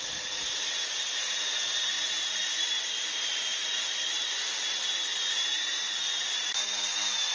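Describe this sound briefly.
Yuneec H920 hexacopter drone hovering and flying, its six electric motors and propellers giving a loud, steady high whine over a low buzz, the pitch wavering slightly as it holds position.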